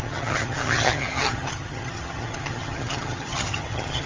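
Zipper of a black zippered hard-shell lens carrying case being pulled open: a few quick zipping strokes in the first second and a half, then shorter scratchy strokes near the end.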